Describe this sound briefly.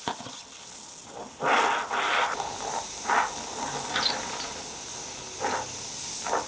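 Gas torch flame hissing steadily while brazing a brass guard onto a steel knife blade, with scattered crackles and pops.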